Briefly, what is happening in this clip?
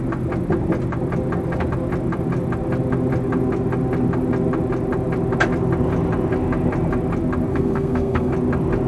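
Diesel engine of an SNCF BB 67400-class diesel-electric locomotive, heard from inside its cab, running steadily as the locomotive climbs a steep grade on its own, growing slowly louder.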